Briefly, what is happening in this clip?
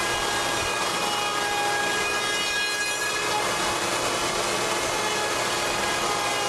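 Handheld router running under load as it cuts a 12-to-1 scarf slope into white ash gunnel stock in a scarfing jig: a steady motor whine over the noise of the bit chewing wood.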